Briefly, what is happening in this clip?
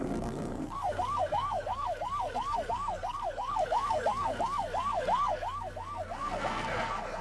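A rushing roar.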